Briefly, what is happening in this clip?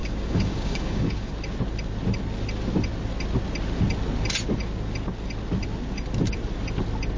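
Rain on a vehicle during a thunderstorm: a steady hiss over a low constant rumble, with scattered sharp taps of drops striking.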